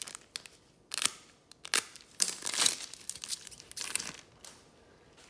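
Wrapper of a trading sticker-card pack crinkling and tearing as it is ripped open by hand, in a run of sharp crackles that thins out over the last second or so.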